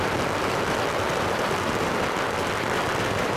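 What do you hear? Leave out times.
A long string of Chinese firecrackers going off in one continuous rapid crackle of bangs, loud and unbroken.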